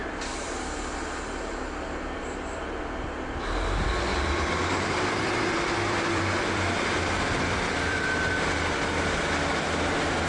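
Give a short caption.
Class 150 Sprinter diesel multiple unit pulling away along the platform.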